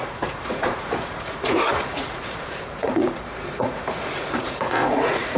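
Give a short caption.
Plastic airbox knocking, creaking and scraping as it is pulled and twisted free of its mounts.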